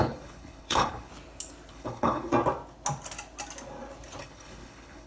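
Glass clip-top jars being lifted and set down in a ceramic sink, knocking and clinking against the sink and each other: a sharp knock at the start and another about a second in, then a scatter of lighter clicks and clinks.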